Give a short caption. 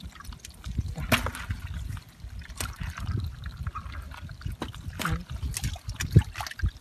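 Hands groping and sloshing through shallow muddy water in a small pit, with scattered small clicks.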